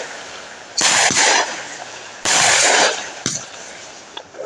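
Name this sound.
fireworks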